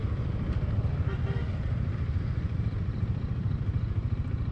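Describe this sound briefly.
Bajaj Dominar 400's single-cylinder engine running steadily under way.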